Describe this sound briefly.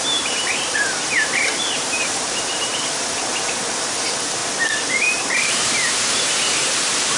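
Steady rushing of a waterfall, with small birds chirping briefly now and then.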